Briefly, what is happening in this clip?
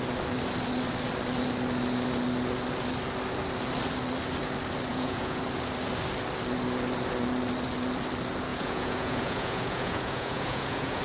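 Calypso RC airplane's motor and propeller running steadily in flight, heard from the onboard camera with a heavy rush of wind over the microphone. A high whine rises and falls a couple of times as the throttle changes.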